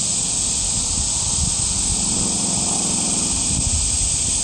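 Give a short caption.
A steady, high-pitched insect chorus with low rumbling noise beneath it. Occasional soft thuds come through, mostly later on: the hoofbeats of a Quarter Horse loping on soft arena dirt.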